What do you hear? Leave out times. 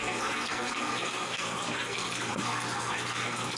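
Aquarium water circulating with a steady trickle and drip, broken by faint scattered ticks.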